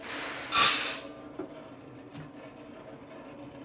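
About 3.5 lb of green coffee beans poured from a bucket into the steel hopper of a drum coffee roaster: a rushing rattle for about a second, loudest near the end of the pour. The preheated roaster then runs on with a low, steady hum.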